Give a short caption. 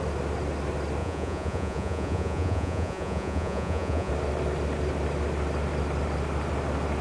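Distant, steady drone of a Cessna 172N Skyhawk's four-cylinder engine and propeller as the plane climbs away after takeoff.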